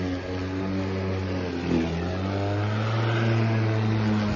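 Milwaukee M18 cordless electric lawnmower running under load while cutting thick, long grass on two 2 Ah drill batteries. Its steady motor-and-blade tone sags briefly about two seconds in as the grass loads it, then recovers.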